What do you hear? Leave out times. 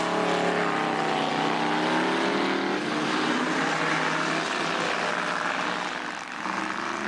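Several dirt-track speedway cars' engines racing around the oval, their pitch rising and falling as the drivers accelerate and lift off through the corners.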